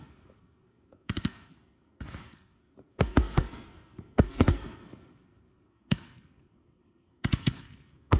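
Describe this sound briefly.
Fireworks display.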